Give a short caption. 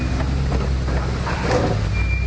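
Off-road 4x4 engine working through deep mud, its revs repeatedly rising and falling as the throttle is worked.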